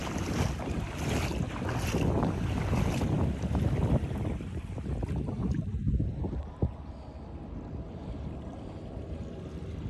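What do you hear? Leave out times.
Wind buffeting the microphone in an irregular low rumble, over the hiss and wash of shallow seawater.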